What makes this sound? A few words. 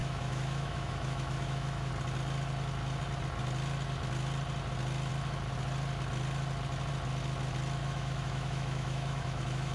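mower engine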